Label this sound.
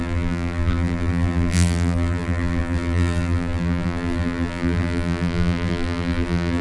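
car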